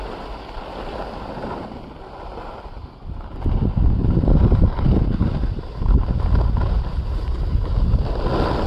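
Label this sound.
skis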